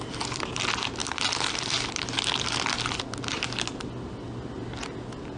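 Clear plastic accessory bags crinkling as they are handled, dense crackling for about three seconds, then a few quieter rustles.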